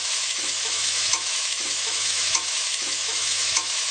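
Stir-fry vegetables sizzling in oil over high heat in a stainless steel pot, with a spatula stirring and scraping through them in regular strokes.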